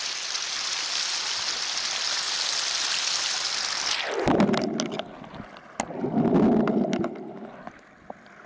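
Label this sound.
stream water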